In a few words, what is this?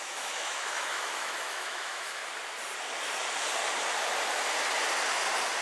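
waves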